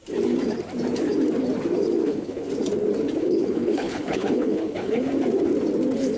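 Several domestic pigeons cooing together, their coos overlapping in a continuous low chorus.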